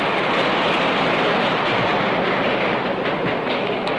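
A hearing-room audience applauding: a dense, steady clatter of clapping that thins into scattered single claps near the end.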